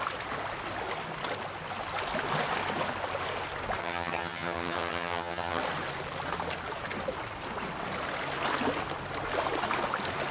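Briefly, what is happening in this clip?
Small waves lapping and splashing against shoreline rocks.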